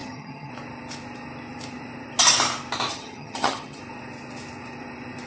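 A spoon knocking and scraping against a non-stick frying pan, three times in quick succession about halfway through, while almonds and dried dates roast in ghee. A steady faint hum runs underneath.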